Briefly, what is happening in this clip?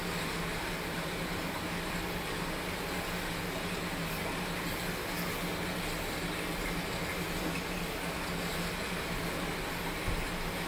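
Electric fan running steadily: an even rushing of air over a constant low motor hum.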